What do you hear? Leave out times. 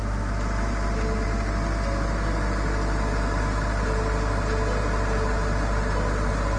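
Kartar combine harvester running steadily while its unloading auger pours threshed paddy into a trailer: a constant low engine hum with a few steady whining tones above it.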